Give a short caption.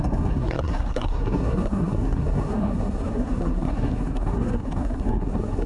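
A vehicle driving along, with a steady low rumble of engine and road noise.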